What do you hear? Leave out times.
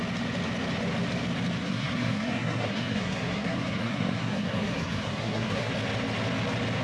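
Vintage racing car's large inline engine idling steadily at an even speed, with no revving.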